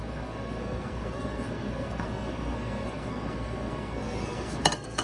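Steady low room hum, then, about five seconds in, a short run of glassy clinks, as of a small glass prep bowl being set down on a glass-ceramic cooktop.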